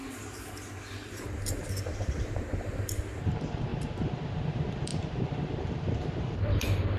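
Small electric motors of a DIY model motorcycle running with a steady low hum that grows stronger about three seconds in, with several sharp metallic clicks, a few close together near the end.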